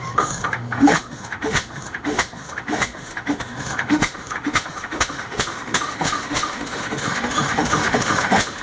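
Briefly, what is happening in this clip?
Vintage hit-and-miss stationary engine, fitted with a turbocharger on its exhaust, running.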